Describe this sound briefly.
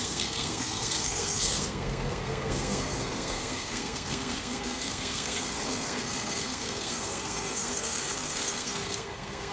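Handheld rotary grinder with an abrasive disc buffing the rubber around a damaged spot on a tractor tire's sidewall: a steady rasping grind that briefly drops away several times as the disc eases off the rubber.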